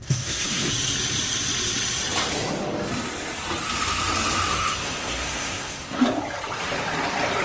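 Water running steadily from a kitchen faucet into a stainless steel sink, starting under half a second in. The sound shifts about two and a half seconds in and again near the end, as shower spray and then a toilet flush are layered in.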